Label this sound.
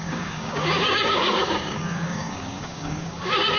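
horse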